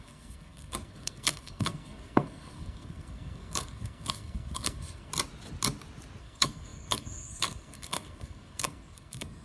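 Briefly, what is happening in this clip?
Cleaver chopping kaffir lime leaves on a round wooden cutting board: an irregular run of sharp knocks of the blade striking the wood.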